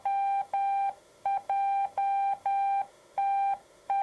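Morse code from a ham radio fox transmitter, heard through a handheld receiver's speaker: one steady beep keyed on and off in long and short elements as it sends the operator's call sign at the end of its transmission, stopping near the end.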